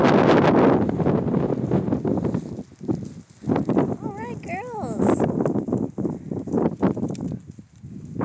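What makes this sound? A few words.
sheep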